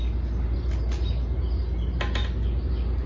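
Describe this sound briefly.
Steady low background hum.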